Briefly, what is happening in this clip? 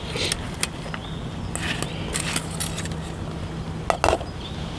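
Camping cookware being handled: rustling, clinks and a few sharp metal knocks.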